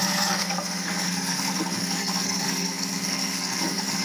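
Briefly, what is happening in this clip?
Hammer mill running with a steady hum and a continuous dense rattle as scrap circuit boards fed into it are crushed, the wet shaker table working alongside.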